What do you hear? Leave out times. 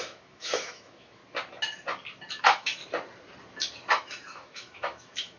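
Close-miked eating of ramen and rice cakes in broth.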